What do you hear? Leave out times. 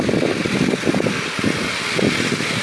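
A 3D-printed radio-controlled model T-34 tank driving through tall grass.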